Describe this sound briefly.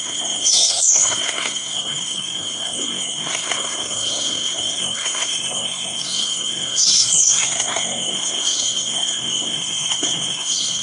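Female copper-throated sunbird calling.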